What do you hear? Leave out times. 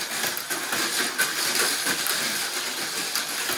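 Two Tamiya Mini 4WD Mach Frame cars racing on a plastic multi-lane track: the high whir of their small electric motors and a constant rattle and clatter of the cars against the track walls.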